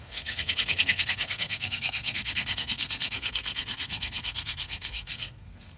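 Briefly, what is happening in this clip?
Wooden hand-drill spindle spun back and forth between the palms in a wooden hearth board to light a friction fire.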